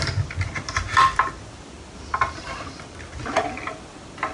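Scattered light clicks and taps of die-cutting plates and craft tools being handled on a desk. A sharper click about half a second in, then a few fainter ones.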